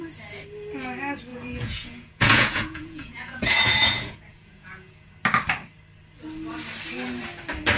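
Dishes and cutlery clattering in a stainless steel kitchen sink as they are handled for washing, a few separate clanks with a brief ring, the loudest about three and a half seconds in.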